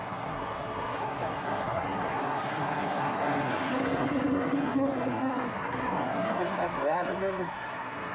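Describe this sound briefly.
Road traffic passing on a busy multi-lane road.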